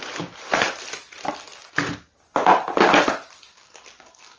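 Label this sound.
packaging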